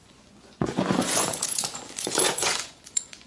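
Costume jewelry dropped and clattering: a sudden rattle of many small hard pieces striking each other and a surface, starting about half a second in and lasting about two seconds.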